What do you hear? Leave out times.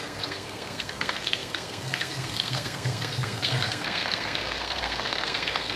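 Crumb-coated chicken legs deep-frying in hot oil: a steady sizzle full of fine crackling.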